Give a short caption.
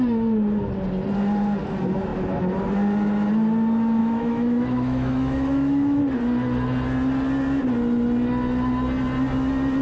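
Renault Clio R3C rally car's naturally aspirated 2.0-litre four-cylinder engine, heard from inside the cabin, running hard at high revs under full throttle.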